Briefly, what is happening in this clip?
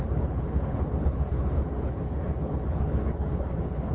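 Cummins ISL9 diesel engine of a Nova Bus LFS with an Allison B400R automatic transmission, heard from inside the bus. It runs under way.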